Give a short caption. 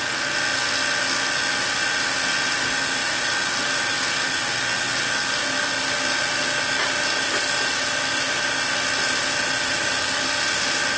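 Handheld Tesla coil buzzing and hissing steadily as it drives an electric discharge through low-pressure krypton in a glass bottle.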